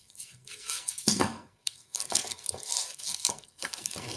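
Plastic wrapping and foam packing sheet crinkling and rustling in irregular bursts as hands move packed appliance jars around inside a cardboard box.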